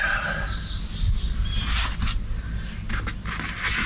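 A small bird chirps briefly in the background, followed by a couple of light sharp clicks about two seconds in.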